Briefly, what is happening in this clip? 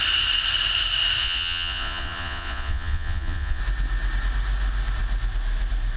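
F-16 jet engine heard from the cockpit, first running with a steady high turbine whine.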